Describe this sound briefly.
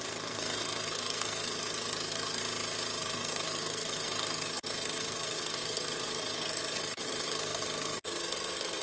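Wilesco D4 toy steam engine started with a flick of its flywheel.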